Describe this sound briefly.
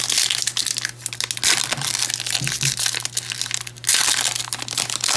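Foil wrapper of a Panini Contenders football card pack being torn open and crinkled, in two long bouts of crackling.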